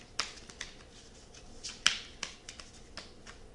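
Tarot cards being shuffled by hand, the cards slapping together in a string of sharp, irregular clicks, the loudest about two seconds in.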